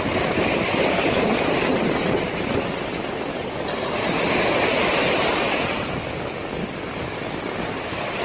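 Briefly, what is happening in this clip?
Small waves breaking and washing up a sandy beach, the surf rising and falling in slow swells, with wind rumbling on the microphone.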